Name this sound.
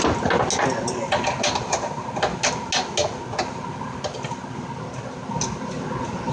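screws and tools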